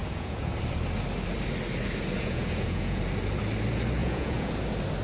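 A car driving through floodwater, heard from inside the cabin: a steady rush of water churned up by the tyres over the low, even hum of the engine.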